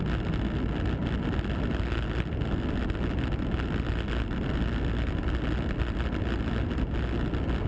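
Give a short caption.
Steady, loud wind rush buffeting the microphone of a camera mounted on a vehicle descending a mountain road at speed, with no distinct engine note.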